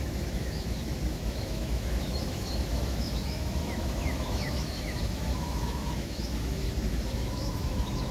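Wind rumbling on the microphone, with faint, short bird chirps scattered high above it.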